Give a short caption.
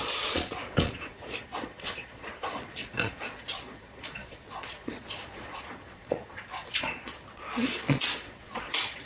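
Close-miked eating sounds: a man chewing mouthfuls of rice and crispy fried milkfish.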